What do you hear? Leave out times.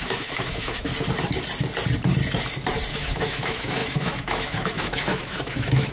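Wire whisk beating a liquid pudding batter in a stainless steel bowl: rapid, continuous strokes of the wires rattling and scraping against the metal as the liquid swishes.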